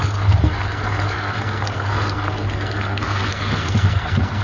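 Beef, onions and tomatoes sizzling in a wok while a wooden spatula stirs them, scraping the pan a few times, over a steady low hum.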